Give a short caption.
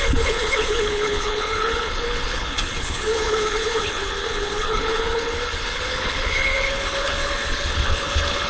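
Electric go-kart motor whining as the kart drives.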